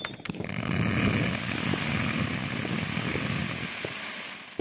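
A 450-shot, 0.5-inch firework cake firing, its shots so rapid that they run together into one continuous loud hissing crackle for about four seconds, after a few separate pops at the start, and dying away near the end.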